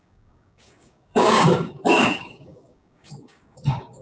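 A man coughing twice, about two-thirds of a second apart, the second cough shorter.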